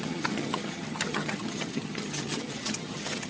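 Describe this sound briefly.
Footsteps on a trail.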